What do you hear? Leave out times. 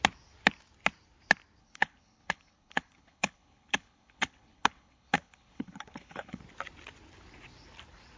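Small hatchet splitting short lengths of firewood into kindling on a log.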